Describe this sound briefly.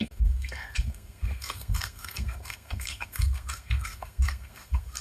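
A man and a white Angora rabbit chewing green beans.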